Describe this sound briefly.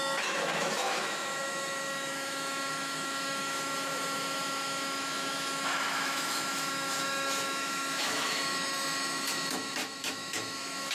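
Industrial shear for cutting catalytic converters running with a steady machine hum.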